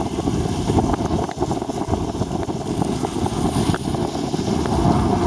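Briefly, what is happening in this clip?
Wind buffeting the microphone in a heavy, gusting rumble, with the Kawasaki Ultra 150 jet ski's two-stroke engine faintly heard over it, its pitch rising and falling as the craft runs and turns on the water.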